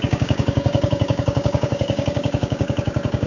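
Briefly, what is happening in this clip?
Irrigation pump engine running steadily with a fast, even chugging and a constant hum.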